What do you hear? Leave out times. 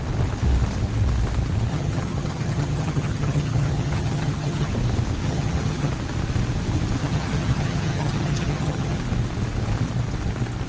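Heavy rain falling on an umbrella held overhead: a steady, dense patter of drops with a low rumble underneath.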